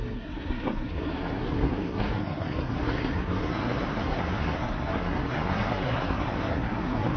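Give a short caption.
Wind rushing over the microphone as a steady, loud noise with a low rumble.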